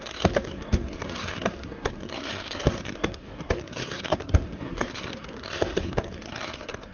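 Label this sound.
fireworks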